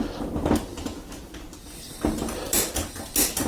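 Sharp clicks of a gas torch's piezo igniter being pressed to light it, the two loudest about two and a half and three and a half seconds in, with a few softer ticks and handling sounds before them.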